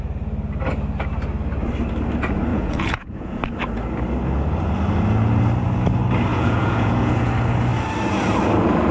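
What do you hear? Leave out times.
Engine of the work machinery running at a steady low note.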